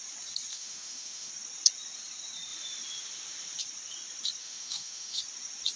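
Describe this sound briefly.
Steady high-pitched drone of forest insects, with about ten sharp, irregularly spaced knocks of a machete chopping and splitting sticks.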